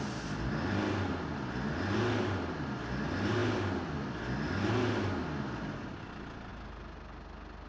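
2011 Ford Ranger's 3.0-litre four-cylinder turbo-diesel engine being revved, rising and falling about four times around 3,000 rpm, then dropping back to a steady idle for the last couple of seconds.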